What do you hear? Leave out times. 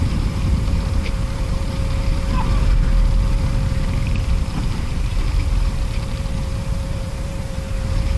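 Motorcycle on the move: a steady low rumble of engine and road or wind noise, with a faint steady high hum.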